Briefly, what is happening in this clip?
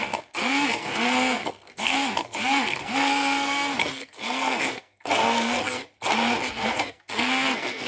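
Moulinex stick blender blending a thick garlic, ginger and onion sauce in a plastic beaker, switched on and off in quick presses. Its motor whine rises and falls in pitch with each press, a few held a little longer.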